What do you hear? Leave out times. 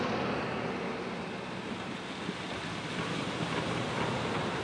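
Versatile 620 DeltaTrack tractor working under load with a 35-ft Versatile Fury high-speed disc cutting through corn stalks.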